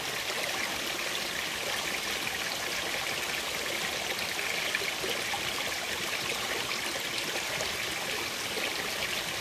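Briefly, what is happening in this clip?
A small forest brook running steadily, an even rush and trickle of water.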